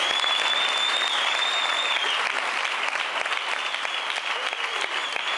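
An audience applauding, dense clapping at the end of a speech, with a thin high tone held over most of it.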